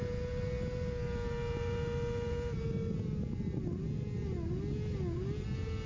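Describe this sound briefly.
Sport bike engine at high revs, accelerating hard with two quick upshifts, holding near the top of the rev range down the straight.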